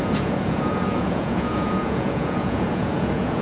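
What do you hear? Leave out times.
Inside a TTC city bus: the bus's steady running rumble, with a few light clicks and rattles.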